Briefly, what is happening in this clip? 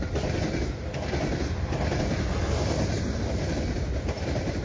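Canadian National freight train passing close by.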